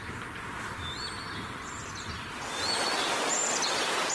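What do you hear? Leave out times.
Outdoor ambience at a railroad crossing.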